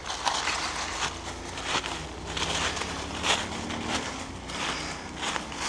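Footsteps crunching through dry fallen leaves at an uneven walking pace, with the leaves crackling and rustling between steps.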